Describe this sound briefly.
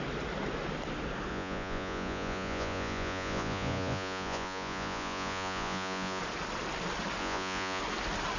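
Shallow mountain stream rushing and splashing over rocks and small cascades, a steady even wash of water.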